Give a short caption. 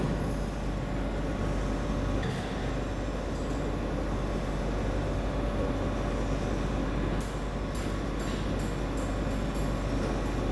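Steady workshop machinery noise: a constant hum with a few held tones and a high whine that comes and goes, with faint ticks here and there.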